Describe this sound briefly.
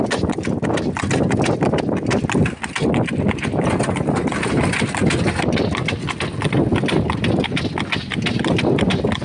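Shod draught horse's hooves clip-clopping on asphalt as it pulls a wooden cart, with the cart and harness rattling along continuously.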